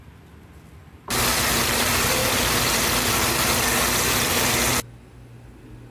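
A loud, steady rushing noise like static, with a faint low hum in it. It cuts in suddenly about a second in and stops just as suddenly about four and a half seconds in.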